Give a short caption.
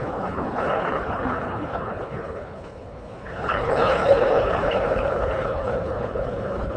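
Jet airliner flying low overhead on approach, its engines making a steady hum that swells as it nears.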